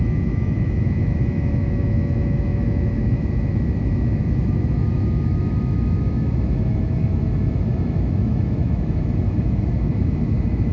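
Cabin noise inside an Airbus A321 climbing after take-off: the jet engines and airflow make a steady, loud low rumble, with a faint steady whine over it.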